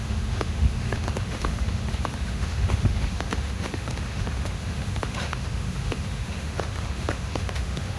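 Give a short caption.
Rain falling, with individual drops ticking sharply and irregularly against a surface over a low rumble.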